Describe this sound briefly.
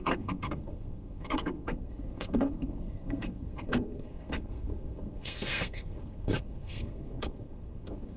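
Irregular small clicks, taps and knocks of hand work with tools on a printer's metal and plastic parts.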